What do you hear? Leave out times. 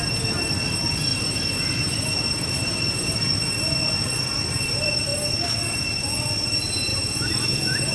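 A steady high-pitched whine held on one pitch with overtones, over a low rumble.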